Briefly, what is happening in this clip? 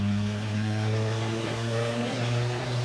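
Mitsubishi Lancer Evolution X's turbocharged 2.0-litre four-cylinder on E85 with a Precision 5858 turbo, run on a chassis dyno. It holds a steady speed for a long stretch.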